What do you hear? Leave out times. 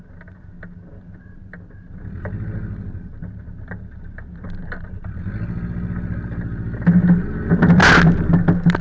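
Subaru Forester driving slowly over rough grass, its engine running steadily under many small knocks and rattles from the body and mud-terrain tyres.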